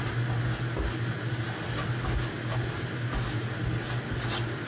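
Silicone spatula stirring and scraping a flour and melted-butter mixture around a stainless steel mixing bowl, in irregular strokes with a light knock against the bowl about a second in. A steady low hum runs underneath.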